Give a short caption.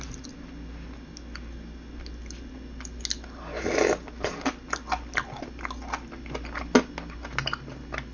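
Close-miked chewing and crunching of cookie- and snack-topped shaved ice in milk: a run of short crisp crunches and wet mouth sounds.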